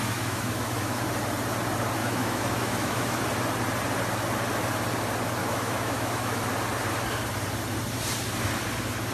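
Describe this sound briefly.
Automatic rollover car wash gantry running over a car: rotating brushes scrubbing and water spraying over a steady motor hum.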